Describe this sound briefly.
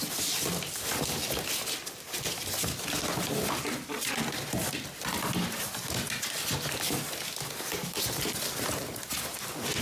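Puppies play-fighting in and around a cardboard box: cardboard crackling and scraping as they tear at and tumble through it, paws scrabbling, with small puppy growls.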